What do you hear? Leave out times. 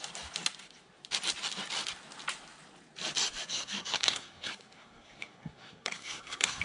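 Hand saw cutting back and forth through a thin tree trunk at its base, in runs of quick rasping strokes with short pauses.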